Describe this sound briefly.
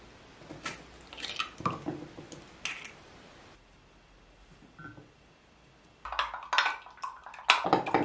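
Food preparation on a wooden cutting board.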